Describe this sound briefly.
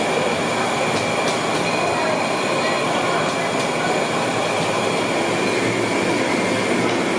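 Gulab jamun dough balls deep-frying in a large iron kadai of hot oil: a steady, even sizzle.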